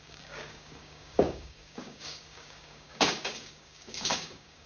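A few sharp knocks and thuds, the loudest about three seconds in, with soft rustling between them: someone moving about and handling things in a small room.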